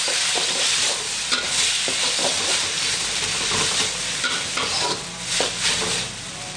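Instant noodles and scrambled egg sizzling in a hot metal wok while a metal spatula stirs and tosses them, with repeated scrapes and clinks of the spatula against the pan.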